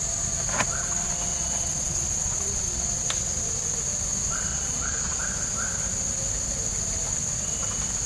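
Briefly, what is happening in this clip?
Steady high-pitched insect chorus of crickets.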